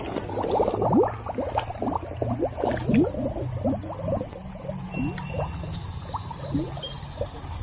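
Water bubbling and gurgling around a camera held just at and under a river's surface, with many short rising blips as air bubbles break loose, over a steady low hum.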